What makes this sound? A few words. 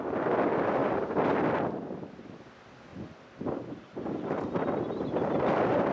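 wind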